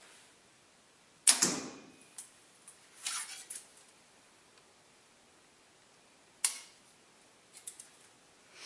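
Compound bow released from full draw: one sharp, loud crack of the string and limbs about one and a half seconds in, with a short ringing tail in a small room. This is followed by quieter clicks and rustles as the bow and the next arrow are handled.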